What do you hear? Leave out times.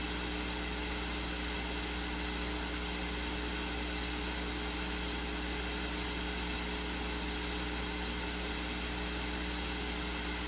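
Steady, unchanging hiss from the recording's audio chain, with a low electrical hum and a few faint steady tones underneath; no voice comes through it.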